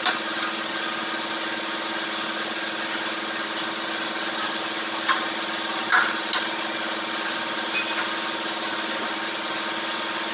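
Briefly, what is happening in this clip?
Steady mechanical hum with one constant tone. Over it come a few sharp metal taps as a hand tool works the radiator's top tank.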